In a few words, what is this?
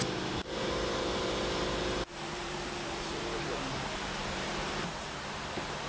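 machinery hum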